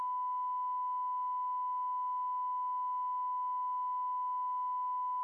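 Broadcast line-up test tone: a single steady pure tone with faint overtones, part of a looping programme signal sent while the committee feed is on a break.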